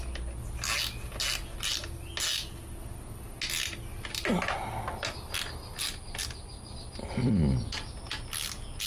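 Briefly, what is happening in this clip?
Ratchet wrench clicking in quick runs of strokes, tightening a fastener back down on a generator's alternator end.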